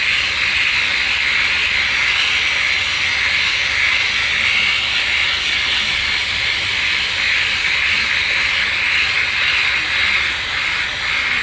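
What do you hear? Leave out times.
Flawless Legs electric shaver running while drawn along the skin of a leg, a steady high hiss.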